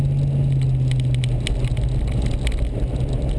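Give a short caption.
Car being driven, heard from inside the cabin: a steady low engine and road drone that rises slightly in pitch a few times and settles again, with a few brief rattles or knocks.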